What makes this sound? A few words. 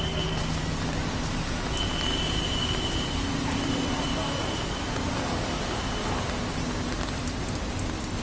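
rain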